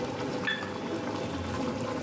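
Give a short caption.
Thick paneer curry gravy bubbling and simmering in a kadai over a turned-up gas flame, with a few small pops and ticks.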